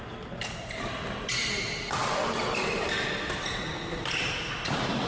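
Badminton players' court shoes squeaking on the hall floor during a rally, a string of short, high squeaks about a second apart, with sharper hits among them; the loudest come just after two seconds and near the end.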